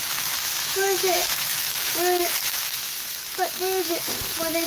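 Yakisoba noodles, meat and vegetables sizzling steadily on a hot BBQ griddle while a spatula stirs and lifts them.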